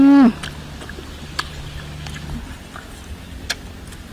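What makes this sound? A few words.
woman's voice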